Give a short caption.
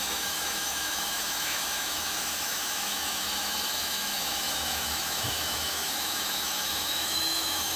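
Cordless battery drill running under load as an 11.5 mm Dormer A002 high-speed-steel bit bores into a thick steel section without a pilot hole. A steady motor whine and cutting noise.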